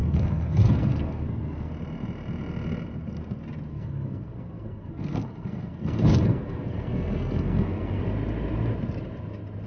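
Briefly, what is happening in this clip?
Car engine running and tyres rumbling steadily over a paver-brick road, heard from inside the cabin.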